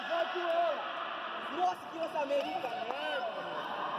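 Several voices calling and shouting over one another in a sports hall during a handball game, one of them yelling "Vem! Você volta!" to the players.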